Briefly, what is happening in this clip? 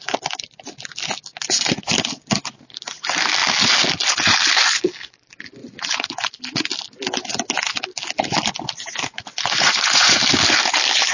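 Foil trading-card pack wrappers crinkling and being torn open by gloved hands. Scattered short crackles.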